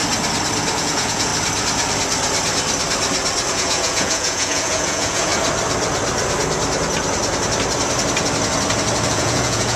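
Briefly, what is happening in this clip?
British Rail class 03 diesel shunter on the move, heard from its front running board.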